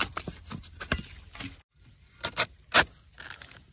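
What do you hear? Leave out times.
A bamboo-handled steel digging spade chopping into the base of a wild bamboo shoot and the roots and soil around it, to cut the shoot free from the clump. It lands as an irregular series of sharp chops.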